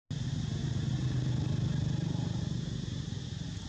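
A vehicle engine humming low and steady, swelling about two seconds in and then fading, over a steady high hiss. The sound drops out for a moment at the very start.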